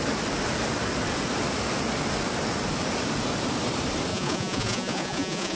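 Mountain stream cascading over boulders and a small concrete weir, a loud steady rush of falling water.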